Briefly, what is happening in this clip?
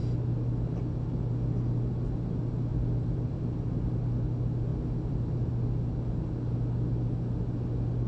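Steady, loud low hum of running industrial machinery, unchanging throughout, with a few faint light clicks over it.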